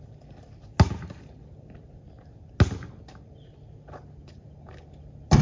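Three sharp thumps about two seconds apart, each with a short ringing tail, over a low steady hum.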